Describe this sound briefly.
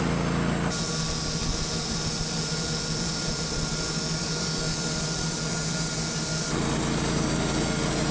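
Wood-Mizer LT15 GO bandsaw mill running on its Kohler Command PRO gas engine, the band blade sawing a southern yellow pine cant.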